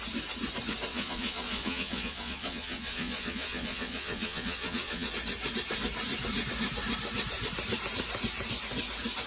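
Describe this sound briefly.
A small pad rubbed rapidly back and forth over an acoustic guitar's wooden top, working in dye: a steady scrubbing rub with a strong hiss.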